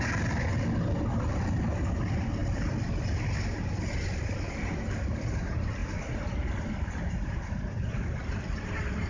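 CSX diesel-electric freight locomotive running past at close range, its engine and wheels giving a loud, steady rumble. It is followed by covered hopper cars rolling by on the rails, the rumble easing slightly in the second half.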